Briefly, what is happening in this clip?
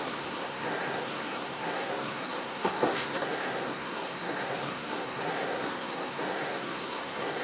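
Carrot and zucchini strips sizzling in a hot frying pan: a steady frying hiss.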